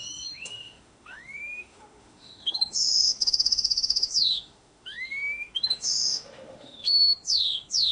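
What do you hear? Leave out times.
Caged goldfinch mule (goldfinch × canary hybrid) singing hard: a long run of rapid trills, repeated upward-sweeping notes and bright high twittering, with a couple of brief pauses a little past the two-thirds mark.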